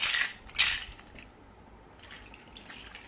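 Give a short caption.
Hard plastic toy fruit and a toy cutting board being handled and set down on a cloth, giving scattered sharp clicks and knocks with several short bursts of rattling clatter.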